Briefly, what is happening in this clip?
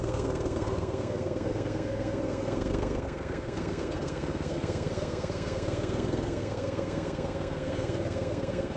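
Minibike's small engine running steadily as the bike rides along.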